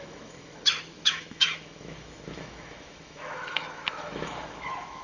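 A bird calling three times in quick succession about half a second in, short harsh notes; a couple of faint sharp clicks follow near the middle.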